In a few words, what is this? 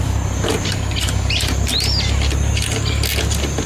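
handlebar clamp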